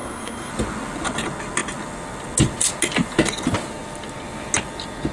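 Scattered light clicks and taps of hands handling a TV switch-mode power supply circuit board, with a few sharper clicks close together about halfway through.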